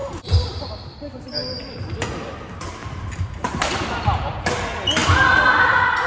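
Badminton rackets striking a shuttlecock in a doubles rally: sharp clicks several times, with feet thudding on the sports-hall floor and shoe soles squeaking, echoing in a large hall.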